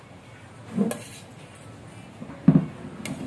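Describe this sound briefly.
Metal serving tongs clicking and tapping against a glass dish while fish steak pieces are handled.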